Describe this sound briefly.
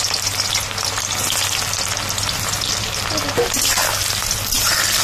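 Pieces of goat intestine frying in hot oil in an iron kadai.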